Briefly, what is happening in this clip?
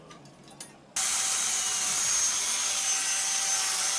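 A table saw running as a wooden board is fed through the blade.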